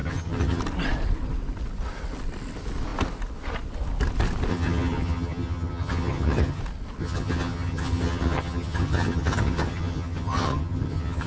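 Cube Stereo Hybrid 160 electric mountain bike descending a rough trail at speed: a clatter of many small knocks and rattles from the tyres, chain and suspension over stones and roots, over a constant low rumble of wind on the microphone.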